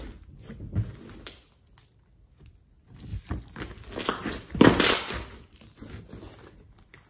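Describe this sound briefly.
Thick slime mixed with clay being kneaded and pressed by hand, making sticky squishing and crackling pops. It comes in spells of handling, with short pauses between.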